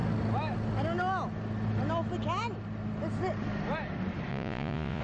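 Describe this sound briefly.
Boat's outboard motor running under way with a steady low drone.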